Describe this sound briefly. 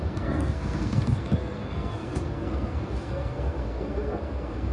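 Steady rumble of a moving passenger train heard from inside the carriage.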